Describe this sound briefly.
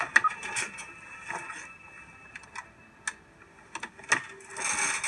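Scattered light clicks and taps.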